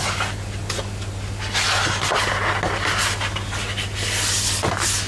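Sheets of scrapbook paper rustling and sliding as the pages of a paper pad are handled and turned, with a few light taps and ticks.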